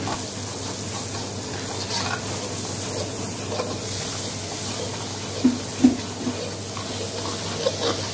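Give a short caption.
A steel ladle stirring and scraping frying masala and powdered spices around a steel kadai, with a few sharp clanks of the ladle against the pan, over a steady low kitchen hum.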